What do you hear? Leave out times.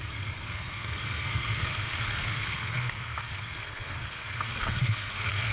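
Snowboard sliding and carving over groomed, hard-packed snow, a steady scraping rush mixed with wind buffeting the microphone, broken by a few sharp thumps.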